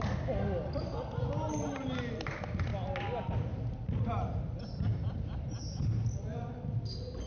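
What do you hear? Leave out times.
A basketball being dribbled and bouncing on a hardwood court in a large sports hall, with repeated short thumps and players' voices calling out over them at intervals.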